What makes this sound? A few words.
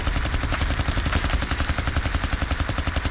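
gunfire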